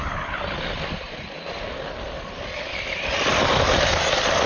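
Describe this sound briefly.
Electric 1/14-scale RC monster truck (HBX Duel) driving over loose gravel.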